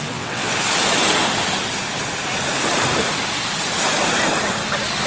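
Small waves breaking and washing on a sandy lake shore, rising and falling gently in loudness, with wind buffeting the microphone.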